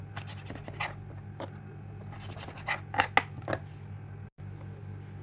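Kitchen knife cutting vegetables on a plastic cutting board: a series of short scraping cuts, with the loudest few coming in quick succession about three seconds in. A steady low hum runs underneath.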